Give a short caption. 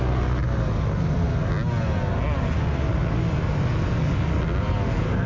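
Two-stroke dirt bike engines revving hard and unevenly in a pack, the rider's KTM 250 EXC loudest, its pitch rising and falling with the throttle.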